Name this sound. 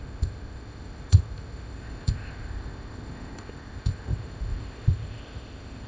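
computer mouse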